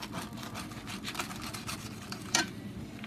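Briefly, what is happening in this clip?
Kitchen knife sawing through a griddle-toasted tortilla wrap on a plate: faint crackly scraping strokes.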